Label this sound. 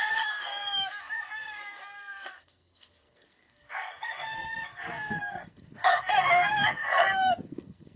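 rooster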